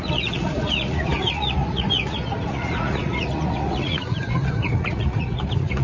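Chicks peeping in quick, short falling notes, several a second, with hens clucking, over a low rumble of wind on the microphone.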